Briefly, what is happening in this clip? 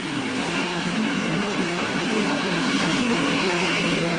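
An EP09 electric locomotive and its passenger coaches rolling past while departing.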